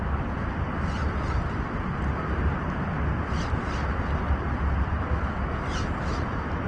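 Steady low rumble on the microphone while a spinning rod and reel are worked from the bank. Faint short swishes come in pairs about every two seconds.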